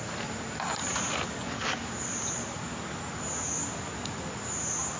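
A high, steady insect drone, typical of cicadas, wavering up and down in pitch about every second and a half. A few brief sharp sounds break in about a second in and again near two seconds.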